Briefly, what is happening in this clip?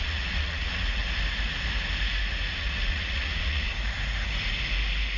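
Steady road noise of a car being driven, with a heavy low rumble.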